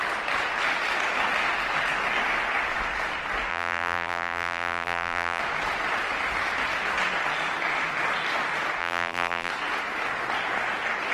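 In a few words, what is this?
audience applause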